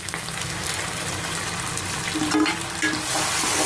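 Chopped onions sizzling in hot oil in a nonstick pan as a spatula stirs them, with a brief loud knock about two and a half seconds in. The sizzling grows louder near the end as the wet blended tomato and cashew paste goes into the hot oil.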